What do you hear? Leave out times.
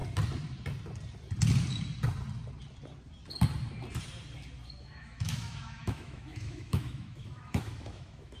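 Volleyball being struck and bouncing on a tiled gym court: a dozen or more sharp smacks at irregular intervals, echoing in the large hall.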